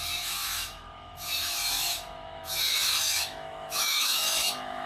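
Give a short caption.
Electric grinding wheel sharpening a sawmill bandsaw blade tooth by tooth.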